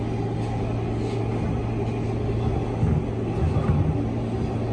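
An R160A-2 subway car running through a tunnel, heard from inside the car: a steady loud rumble of wheels on rail with a low, even motor hum, and a few heavier low thumps about three to four seconds in.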